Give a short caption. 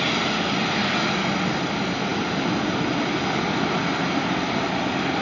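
Rolls-Royce Trent XWB turbofan engines of an Airbus A350-900 spooling up to takeoff thrust.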